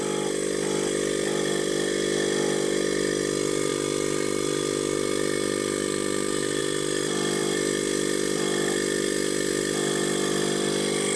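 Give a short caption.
DWM Copeland semi-hermetic refrigeration compressor running on the bench, its three-phase motor fed from single-phase 240 V through run capacitors and a kickstart kit, with a steady hum.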